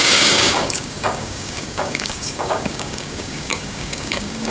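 Close-miked soft chewing of a basket pastry, with faint wet mouth clicks. A brief breathy hiss of air at the start is the loudest moment.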